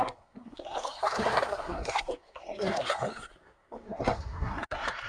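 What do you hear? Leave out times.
Irregular splashing and sloshing of shallow water and mud as people wade and grope with their hands in a drained muddy pond.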